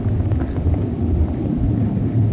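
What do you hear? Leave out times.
Wind buffeting a phone microphone.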